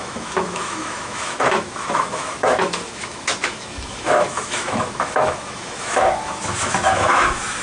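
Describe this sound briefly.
Vinyl chrome tape being pulled off its roll and pressed and rubbed by hand onto a painted satellite dish: scattered crackles, rubs and small knocks at irregular intervals.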